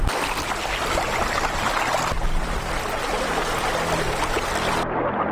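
Shallow river water rushing over rocks in a riffle, a steady noisy wash; about five seconds in it turns duller as the high end drops away.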